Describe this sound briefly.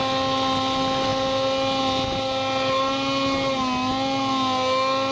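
A vehicle engine running at high, nearly steady revs. The pitch dips briefly a few times.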